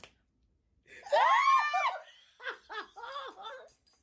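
A woman's loud high-pitched squeal about a second in, then choppy bursts of laughter, with a single hand clap at the start.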